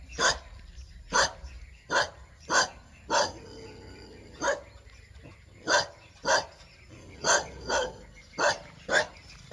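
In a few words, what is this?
dog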